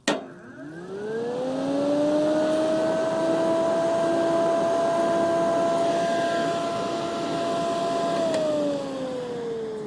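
Electric cooling fan switched on with a sharp click, whining up to speed over about two seconds and running steadily with a rush of air. About eight and a half seconds in it is switched off and winds down with a falling whine. The fan is set up for a radiator, so it is sucking air in rather than pushing it out.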